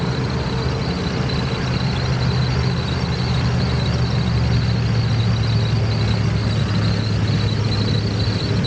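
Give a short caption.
2014 Nissan Frontier's 4.0-litre V6 gas engine idling steadily, with a thin, high-pitched whine held over the low hum.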